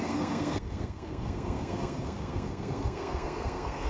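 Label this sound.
jet aircraft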